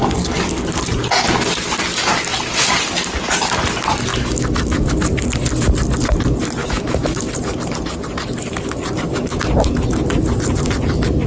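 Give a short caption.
A dog breathing heavily while pets munch on kale, with scattered crisp chewing crunches.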